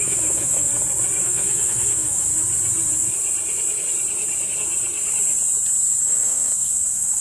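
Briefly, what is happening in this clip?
Traxxas TRX-4 RC crawler's electric motor and gearbox whining, the pitch rising and falling with the throttle as it crawls over rock.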